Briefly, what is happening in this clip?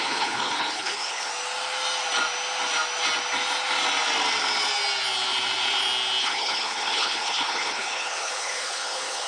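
Angle grinder with a worn-down cutting disc cutting into the heads of a ball joint's fixing bolts on a steel suspension arm. The motor runs continuously, its pitch sagging as the disc bites under load and picking up again, over a steady rasp of grinding.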